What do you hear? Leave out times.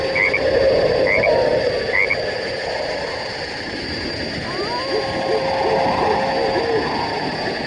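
Frogs croaking in a chorus, with short calls overlapping throughout. High chirps come in quick sets of three several times, over a steady high tone.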